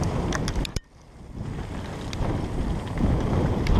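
Wind buffeting a helmet-mounted camera and tyres running over a loose dirt and leaf trail on a fast mountain-bike descent, with rattling clicks from the bike. About half a second in there is a sharp knock, after which the noise drops away suddenly and builds back up.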